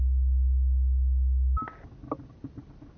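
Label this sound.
hum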